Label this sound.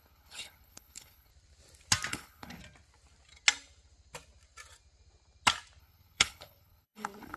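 hand tool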